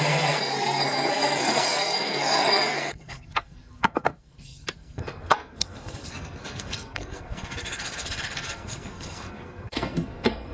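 Handheld bed vacuum (mite cleaner) running with a steady motor hum and rush of air, cutting off abruptly about two and a half seconds in. Then scattered sharp clicks and knocks of things being handled, with a burst of clicks near the end as clear plastic shoe-box doors are snapped open.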